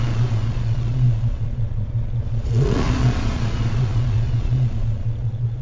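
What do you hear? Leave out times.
Dodge Challenger's V8 idling steadily.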